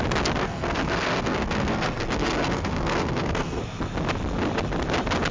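Heavy wind buffeting on the microphone of a camera riding on a moving motorcycle, very loud and fluttering, over the steady noise of motorcycle engines and tyres on the road.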